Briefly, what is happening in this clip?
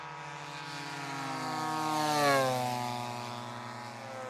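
Engine of a large-scale radio-controlled Corsair model flying two low passes.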